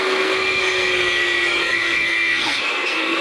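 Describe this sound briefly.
DeWalt jobsite table saw switched on, coming straight up to speed after a few light knocks, and running loud and steady while a white panel is fed through the blade.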